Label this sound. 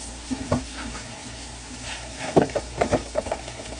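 water spray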